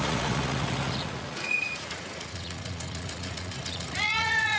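A car engine running steadily, with a house cat meowing once about four seconds in, its pitch rising and then falling; the cat is frightened of riding in the car.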